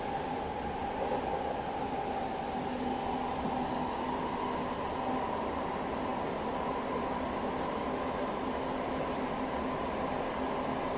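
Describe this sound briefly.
Interior running noise of a Siemens C651 metro train car travelling between stations: a steady rumble of wheels on rails with a constant whine.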